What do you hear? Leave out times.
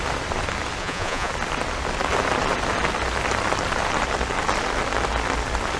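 Rain falling steadily.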